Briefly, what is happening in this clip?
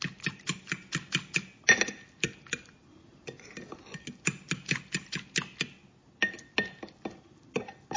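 Metal fork whisking flour and water in a glass baking dish.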